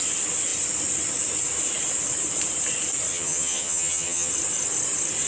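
Crickets chirring in the background: a steady, unbroken high-pitched trill.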